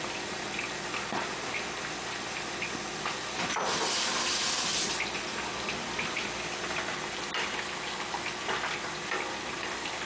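Chicken deep-frying in a pot of oil: a steady sizzle with scattered small crackles. Two sharp knocks, and a loud hiss lasting about a second and a half about three seconds in.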